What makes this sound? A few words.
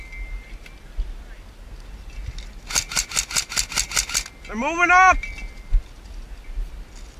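airsoft gun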